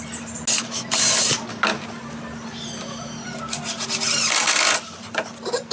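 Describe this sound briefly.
Cordless drill driving screws into pine framing in a few short bursts.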